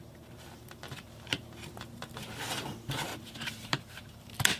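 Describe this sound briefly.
Flat-blade screwdriver prying at the pre-cut seam of a plastic USB power-bank case: irregular clicks, knocks and scrapes of the metal blade on the plastic.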